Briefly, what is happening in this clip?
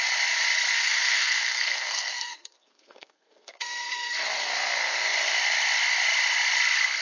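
Drill press boring through steel flat bar.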